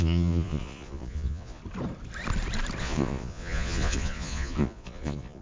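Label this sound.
jet ski engine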